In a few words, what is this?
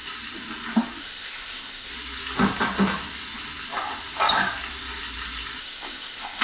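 food processor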